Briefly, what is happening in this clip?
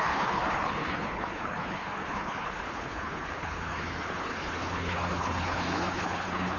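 Road traffic: cars and other motor vehicles passing one after another, with engine hum.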